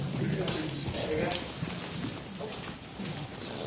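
Indistinct voices murmuring in a hall, with scattered light clicks and knocks throughout.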